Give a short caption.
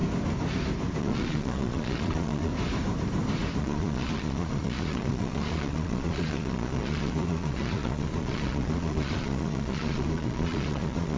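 Steam rack-railway train running steadily along the track.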